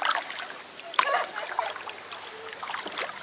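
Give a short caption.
Kayak paddling on a slow river: paddle blades dipping and dripping water.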